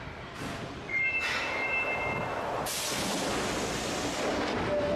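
Osaka Metro Midosuji Line subway train at the station platform: rumbling train noise with a brief high two-note tone about a second in, then a louder rush of noise from about three seconds in, and steady mid-pitched tones near the end.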